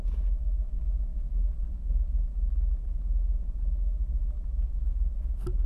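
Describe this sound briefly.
Mercedes-Benz W126 engine idling steadily at about 1000 rpm on LPG, with a deep, constant rumble heard from inside the cabin. The petrol has been run out and the gas reducer is warming up, which the owner expects to settle the running.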